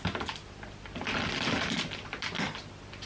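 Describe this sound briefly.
Clear plastic wrapping around a rolled-up mattress topper crinkling and crackling in bursts as a small handheld safety cutter slits it open.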